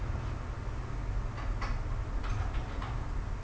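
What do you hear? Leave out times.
Computer mouse button clicking a handful of times at irregular intervals, over a steady low hum.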